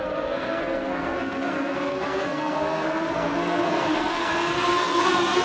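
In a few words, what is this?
race car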